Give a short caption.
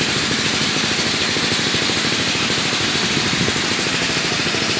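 A steady engine-like mechanical drone, running evenly with a fast low pulsing and no change in pitch or level.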